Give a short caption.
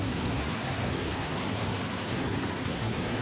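Steady, unbroken rush of a waterfall and river water over rocks.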